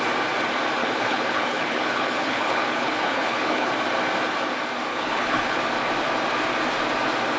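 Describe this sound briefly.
New Holland TX65 combine harvester running steadily at working speed while unloading barley through its auger into a trailer: a constant mechanical drone with several steady, high whining tones.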